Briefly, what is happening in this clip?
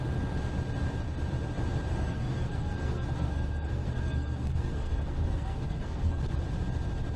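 Bus cabin noise at highway speed.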